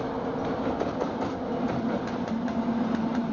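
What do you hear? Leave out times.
ChME3T diesel shunting locomotive running light past: a steady diesel drone over loud running noise.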